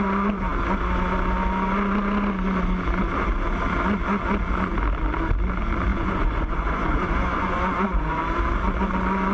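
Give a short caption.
Shifter kart's 125cc two-stroke engine under full racing load. Its note climbs, drops and climbs again many times as the kart accelerates, shifts and slows through the corners.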